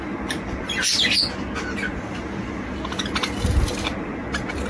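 Budgerigars chirping: a loud burst of quick high chirps about half a second in, then softer chirps and clicks around the middle, with a soft low thump near the end of them.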